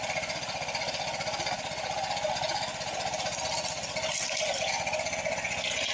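Small boat motor running steadily at low trolling speed, with a fast, even pulse. A short splash of water comes about two-thirds of the way through as a fish is let go beside the hull.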